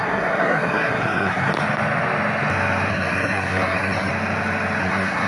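Hitachi Zaxis 200 hydraulic excavator's diesel engine running steadily while the machine swings. Two sharp clicks come about one and a half seconds in, and a deeper hum joins about a second later.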